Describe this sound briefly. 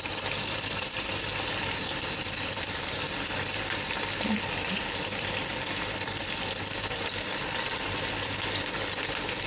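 Batter pakoras deep-frying in medium-hot oil in a kadai: a steady sizzle with scattered small crackles.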